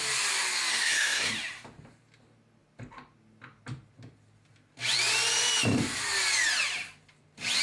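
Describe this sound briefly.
A drill driving screws into 1/4-inch cement backer board.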